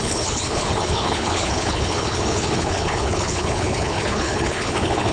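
Big Thunder Mountain Railroad mine-train roller coaster running along its track, heard from on board: a steady, loud rumble and rattle of the cars and wheels on the rails.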